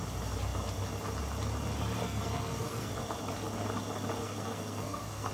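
A pot of Thai sour curry (gaeng som) with lotus stems boiling on a gas burner, bubbling steadily, with a low steady hum underneath.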